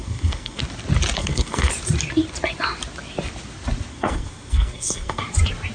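A girl whispering in a small room, with handling noise from the phone she carries: scattered clicks and soft low thumps throughout.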